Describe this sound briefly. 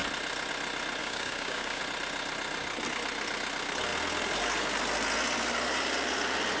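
Yanmar YT359 tractor's diesel engine idling steadily.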